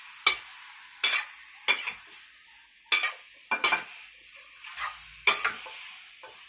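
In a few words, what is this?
stirring pan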